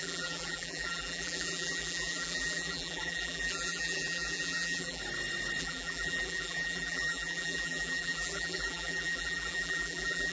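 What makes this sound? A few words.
lathe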